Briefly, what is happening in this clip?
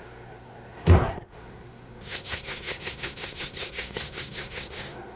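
Bare heels dropping onto a floor mat in sets of three soft thuds as part of a qigong kidney exercise.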